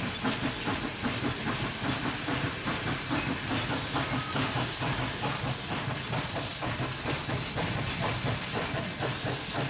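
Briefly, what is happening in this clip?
Pennsylvania Railroad 643, an 0-6-0 steam locomotive, working with a loud steady hiss of steam.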